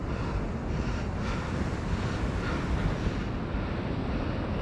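Steady wind rumble on the microphone, mixed with the wash of ocean surf breaking.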